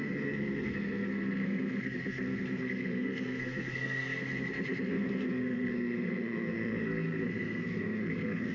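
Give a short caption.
Motorcycle engine recorded from a camera mounted on the bike, its pitch rising and falling over and over as the rider opens and closes the throttle through a run of bends, with wind rush and a steady high whine throughout.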